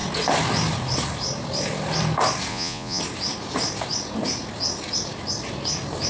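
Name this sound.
animal chirp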